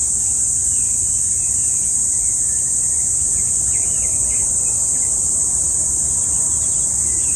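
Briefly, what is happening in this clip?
A steady, high-pitched drone of an insect chorus.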